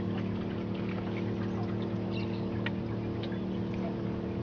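A steady low engine hum, even in pitch throughout, with a few faint scattered ticks over it.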